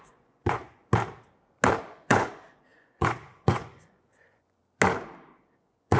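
A fist thumping the inside floor of an empty Pelican 1750 hard plastic case, about nine blows at uneven half-second to one-second intervals, each dying away quickly. The case is being pounded down onto screw heads on the roof rack so they mark the drill points.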